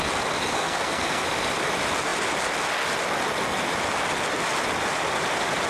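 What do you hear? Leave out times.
Steady engine hum with road and wind noise from a motor vehicle moving at cycling speed.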